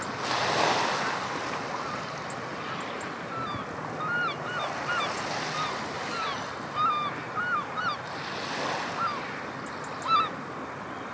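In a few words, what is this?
wind and surf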